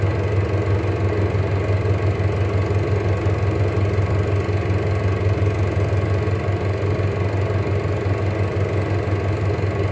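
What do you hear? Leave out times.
Cine film projector running: a steady, fast mechanical clatter over a low motor hum.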